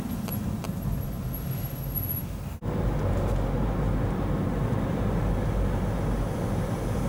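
Car engine and tyre noise from inside the cabin while driving. About two and a half seconds in there is an abrupt cut to louder, steadier road rumble at higher speed.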